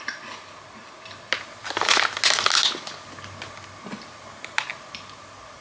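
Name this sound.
plastic bag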